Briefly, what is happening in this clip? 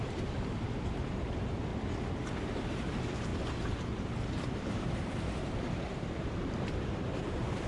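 Steady rush of fast-flowing river water in the tailwater below a dam, with wind noise on the microphone.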